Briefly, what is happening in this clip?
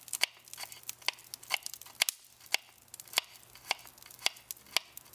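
Knife chopping an onion on a wooden cutting board.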